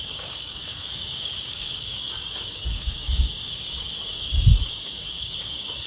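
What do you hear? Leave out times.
Steady, high-pitched insect chorus.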